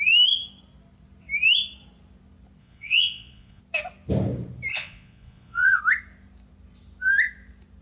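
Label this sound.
parakeet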